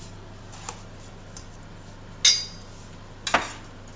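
A metal spoon clinking twice against a stainless steel bowl as spoonfuls of sugar go in. The first clink rings briefly and the second is a duller knock, over a steady low hum.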